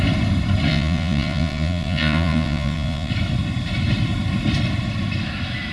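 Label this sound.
freight wagon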